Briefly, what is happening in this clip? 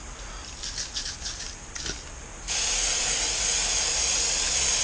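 Aerosol can of 3M high-strength contact adhesive spraying in a long steady hiss.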